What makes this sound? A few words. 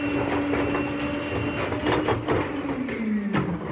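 garbage truck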